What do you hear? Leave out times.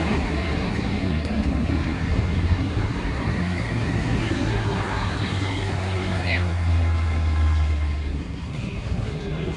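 Road traffic in a jammed city street: cars running close by at slow speed.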